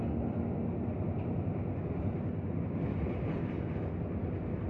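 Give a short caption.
Ride noise inside a VDL Citea LLE city bus under way: its Cummins ISB6.7 natural-gas engine and ZF EcoLife automatic drivetrain running, a steady rumble with an engine note that rises and falls a few times as the bus pulls along.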